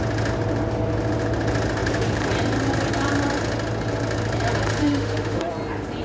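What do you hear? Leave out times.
Bus interior: the bus's engine and running gear give a steady low hum throughout, with faint voices of other passengers in the background.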